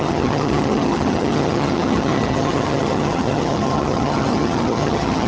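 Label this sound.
train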